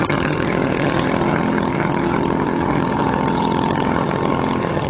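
Nittoo 7.5 hp four-stroke gasoline engine driving a small boat, running steadily at one speed. The sound cuts off sharply near the end.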